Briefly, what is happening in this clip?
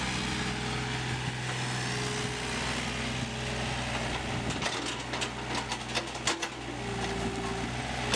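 The Yanmar 3TNV88 three-cylinder diesel of a Takeuchi TB135 compact excavator running steadily while the boom, arm and bucket are worked.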